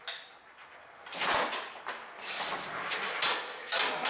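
Poulan Pro rear-tine tiller rolled down a ramp off a scissor-lift cart onto a concrete floor: irregular clanks and rattles from its wheels and frame, with a sharp knock about one and a half seconds in and two loud clunks near the end.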